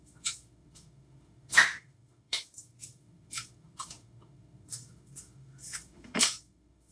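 Close-miked eating of a seafood boil by hand: scattered wet mouth clicks and smacks, with two louder ones about one and a half seconds in and near the end.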